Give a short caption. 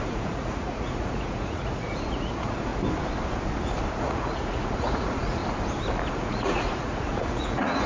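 Steady outdoor background hiss with a few sharp knocks.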